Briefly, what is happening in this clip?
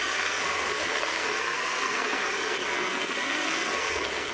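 Stihl MSA 120C battery chainsaw running at full trigger and cutting wood. Its electric motor whine sags and recovers as the chain bites into the cut.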